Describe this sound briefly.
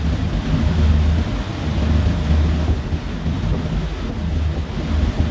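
Wind buffeting the microphone on a moving ferry, in uneven gusts of low rumble, over a steady rush of water.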